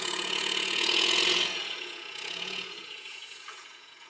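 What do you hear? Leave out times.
Engine of a Roadrunner hay squeeze running and revving up and down in repeated swells as the machine lifts and moves hay bales.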